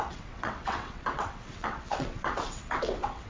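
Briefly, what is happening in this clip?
Table tennis ball clicking off the racket and bouncing on the table as topspin serves are hit one after another.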